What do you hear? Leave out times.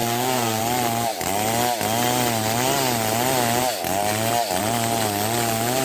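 Stihl 070 two-stroke chainsaw running at full throttle while ripping a log lengthwise. The engine note wavers up and down continuously as the long bar bites and eases in the cut.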